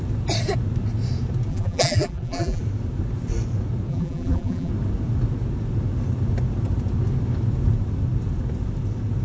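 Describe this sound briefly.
Steady low rumble of a Kia Rio hatchback's engine and tyres on wet asphalt, heard from inside the cabin.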